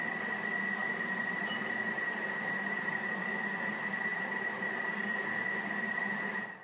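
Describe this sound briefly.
Thermomix food processor's motor running steadily at speed 4 in reverse, mixing grated potato with egg and flour.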